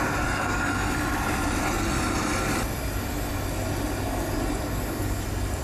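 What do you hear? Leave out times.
Car engine running steadily as a car pulls up.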